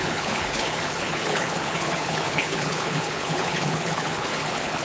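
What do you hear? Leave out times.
Thinly sliced shallots and garlic sizzling in hot oil in a frying pan as they turn golden brown: a steady crackling hiss.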